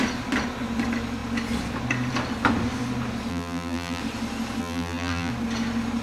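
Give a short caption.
Automated side-loader garbage truck's diesel engine running.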